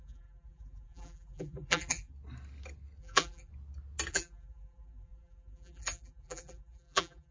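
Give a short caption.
Sharp metallic clicks from hand tools working on the pin of a backhoe blade's hydraulic cylinder: a few scattered clicks.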